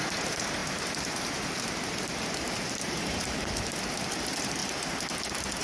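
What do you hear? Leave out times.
Steady patter of rain dripping through trees, an even hiss of falling water with scattered sharper drop ticks.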